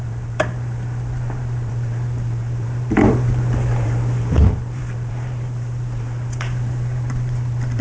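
Plastic ice chest being handled: a thud about two and a half seconds in and a louder, sharper thud about a second and a half later, then a few light clicks near the end as the stereo head unit's buttons are pressed, over a steady low hum.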